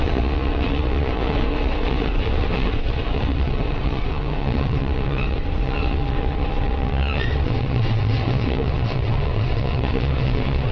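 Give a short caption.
Running noise of an electric train heard from inside the passenger car: a steady low rumble of wheels on rails with a few faint steady hums.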